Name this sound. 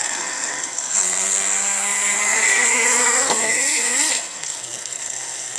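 RC car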